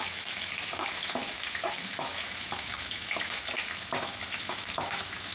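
Chopped garlic and green chillies sizzling in hot oil in a non-stick kadai while a spatula stirs them, with a steady hiss and irregular short clicks and taps from the spatula and spattering oil.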